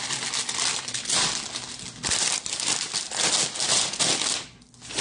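Plastic grocery packaging crinkling and rustling as it is handled, in irregular crackles with a couple of sharper, louder ones, going quiet briefly near the end.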